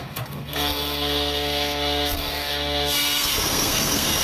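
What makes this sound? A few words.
wood planer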